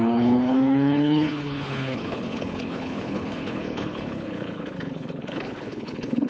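Two-stroke motorcycle engine accelerating hard, its pitch climbing steadily, then the throttle is shut about one and a half seconds in and the engine note drops away. What is left is a steady rush of wind and road noise.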